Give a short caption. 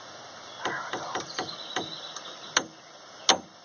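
Handheld gas torch hissing steadily while heating a copper pipe joint for soldering, with a run of about nine sharp metallic clicks and taps from the work at the joint, the last one the loudest.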